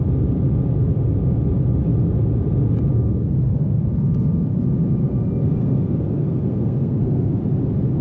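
Steady cabin noise of a jet airliner in flight: a deep, even rush of engines and airflow with a faint steady high whine over it.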